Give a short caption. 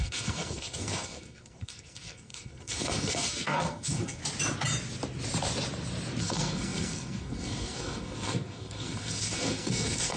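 Clothes and packing pouches rustling and soft knocks as they are handled and pressed down in an open hard-shell suitcase, with a dryer sheet laid on top.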